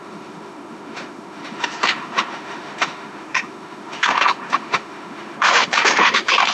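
Hands handling things at the stove: a few sharp light clicks and taps from about two seconds in, then about a second of crisp crinkling of paper a little past the middle.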